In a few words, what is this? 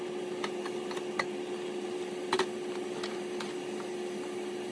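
stirring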